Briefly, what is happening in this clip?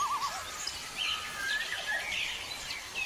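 Many songbirds chirping and singing at once, dense overlapping high chirps with a few lower, rapid trills now and then.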